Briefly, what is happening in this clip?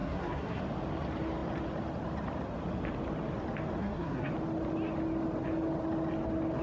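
Steady low drone of a running engine with one constant humming pitch.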